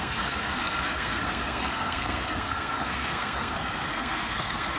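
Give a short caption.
G gauge model train running on its track, heard from on board: a steady electric motor whine over the rumble of the wheels, with a few light clicks.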